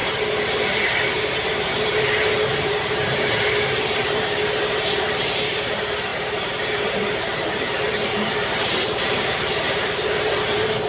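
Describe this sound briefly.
Compressed-air paint spray gun hissing steadily as it sprays epoxy primer, with a steady tone running underneath.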